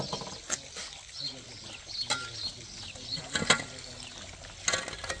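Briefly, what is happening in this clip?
Shovel and cement-bag work on a sand pile: irregular sharp scrapes and knocks, with small birds chirping.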